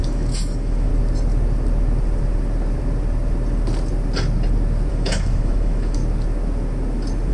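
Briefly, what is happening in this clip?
Steel chain clinking and rattling as it is wrapped around a tree trunk: a few separate metallic clinks, a small cluster early and single ones later, over a steady low background rumble.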